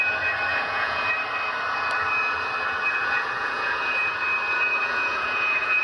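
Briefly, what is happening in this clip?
Model train, an FP9A diesel locomotive model hauling passenger cars, running along the layout track: a steady whirring rush of wheels and drive.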